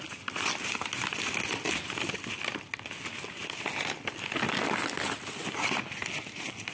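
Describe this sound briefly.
A mailing-bag package being opened by hand.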